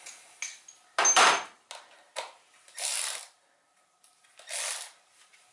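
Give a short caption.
Hand tools and metal parts clanking and knocking as they are worked on in a truck's engine bay.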